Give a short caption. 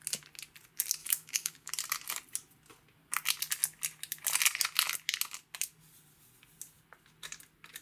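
A small plastic sachet of green glitter crinkling as it is handled and snipped open with scissors: scattered clicks and short crinkles.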